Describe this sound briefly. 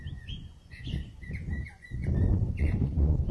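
Birds chirping in short calls.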